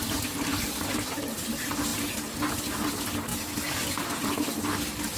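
Water running from a tap and splashing as dried fish is rinsed by hand to wash out the sand, with small irregular splashes and knocks throughout.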